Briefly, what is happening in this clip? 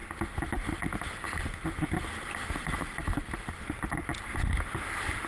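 Skis running downhill over chopped-up snow.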